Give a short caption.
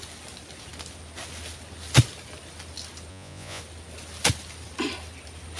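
Slow, evenly spaced chopping into wood.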